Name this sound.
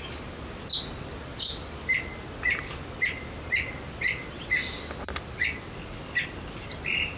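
bird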